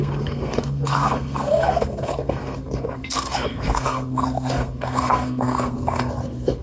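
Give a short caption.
Close-up crunching and chewing of mouthfuls of powdery, slushy ice.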